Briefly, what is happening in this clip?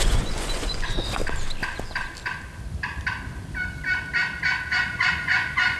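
Footsteps through grass.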